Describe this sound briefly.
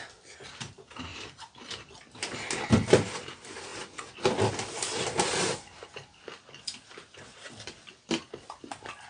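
Close-miked eating sounds: biting and chewing breaded fried pork cutlet, with mouth noises, many small clicks and a few louder, longer stretches.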